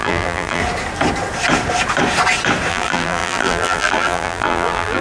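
Kitchen knife slicing buffalo intestine on a wooden cutting board: a rasping cut with a sharp tap of the blade on the board about twice a second.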